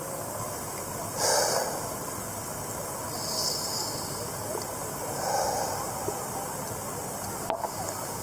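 A man breathing slowly and softly, one breath about every two seconds. Two sharp clicks near the end are the loudest sounds.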